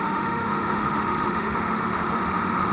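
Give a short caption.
Rental kart engine running at speed, its pitch slowly rising and falling as it revs.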